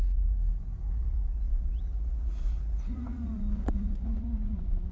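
Ford EcoSport driving slowly over a rough dirt track, heard inside the cabin: a steady low rumble of engine and road. About three seconds in a steady low hum joins it, and there is one sharp click just before the fourth second.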